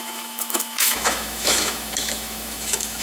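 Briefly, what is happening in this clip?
Screwdriver backing a Phillips screw out of a Honda CR-V door latch assembly, with handling clicks of its metal and plastic parts.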